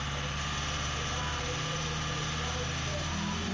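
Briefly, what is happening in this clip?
Diesel truck engines at a drag-strip start line: a steady, loud diesel running close by while a box truck with a compound-turbo 4BT Cummins launches and pulls away down the track.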